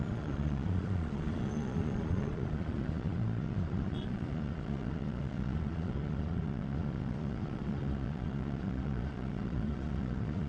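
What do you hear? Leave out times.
Heavy diesel engines of a Terex RH170 hydraulic mining shovel and the machines around it running steadily under load.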